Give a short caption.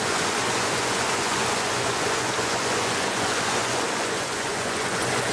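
A shallow mountain stream running over rocks, a steady rush of water.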